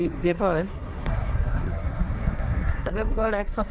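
Wind and road noise from a motorcycle riding at highway speed, a steady low rush, with the rider's voice over it in the first second and again near the end.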